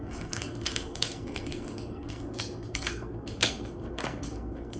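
Boiled seafood shells cracked and snapped apart by hand: a run of irregular sharp cracks and crunches, the loudest a little past halfway.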